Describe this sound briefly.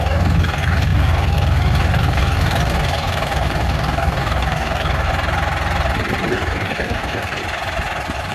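A New Holland TS90 tractor's diesel engine idling steadily, very smooth.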